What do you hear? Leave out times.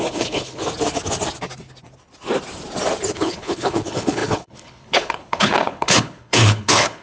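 Hand saw rasping through the expanded polystyrene foam of an insulated concrete form in quick strokes, cutting a section of the form away.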